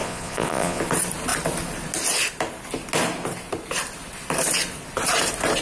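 Metal spoon stirring thick flour-and-water batter in a ceramic bowl: irregular scrapes and clinks of the spoon against the bowl, with a few sharper knocks.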